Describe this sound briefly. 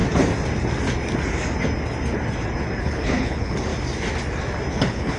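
Suburban electric train heard from inside the carriage, a steady low rumble with scattered clicks and knocks as it moves off slowly from a station after the doors close.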